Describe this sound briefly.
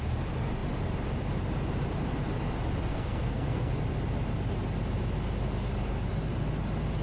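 Mitsubishi Fuso Aero Star KL-MP37JK city bus under way, heard inside the cabin: its 6M70 turbo diesel engine and road noise.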